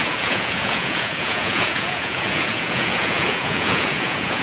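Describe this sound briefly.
Rain-swollen mountain torrent in flash flood: muddy water rushing past, loud and steady without a break.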